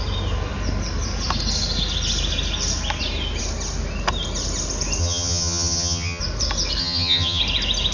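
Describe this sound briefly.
Several songbirds singing at once: repeated high chirping phrases, rapid trills and descending runs of notes.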